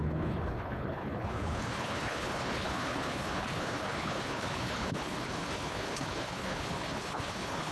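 Creek water rushing and cascading over rocks, a steady rush, with a few short sharp taps, the loudest a little past the middle.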